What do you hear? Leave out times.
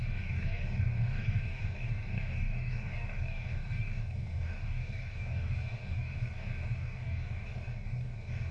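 2012 Harley-Davidson Ultra Limited's 103 cubic-inch V-twin with an Andrews 57H cam and true dual exhaust, running steadily under way with a deep exhaust note.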